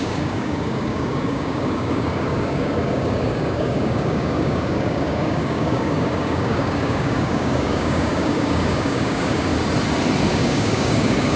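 Steady machinery noise from a horizontal carbonization furnace plant, with its diesel burners and fans running. The noise is even and dense, mostly low-pitched, with no breaks.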